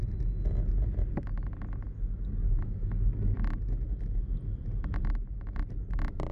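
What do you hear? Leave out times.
Wind buffeting the microphone in a steady low rumble, with scattered short clicks and knocks from handling the fish and tackle.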